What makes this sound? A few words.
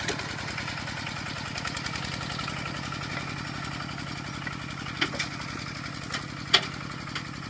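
tractor engine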